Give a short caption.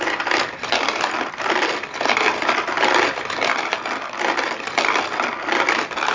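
Hand-cranked paper-craft garapon lottery drum being turned, small plastic balls rattling and tumbling inside the cardboard drum, with balls dropping out and clattering down a cardboard bingo board.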